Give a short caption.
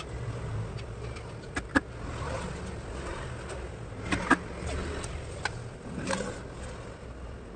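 Several sharp clicks and knocks from a manual cast-metal ID card die cutter being handled as a printed card sheet is lined up in it, over a steady low rumble.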